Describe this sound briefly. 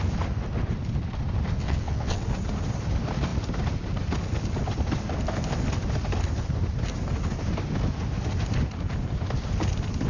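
Heavy, constant wind buffeting on the camera microphone, mixed with the rush of water under a slalom windsurf board planing fast over chop.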